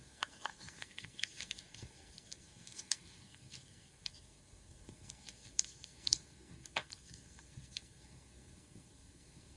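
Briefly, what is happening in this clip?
Origami paper being folded and creased by hand.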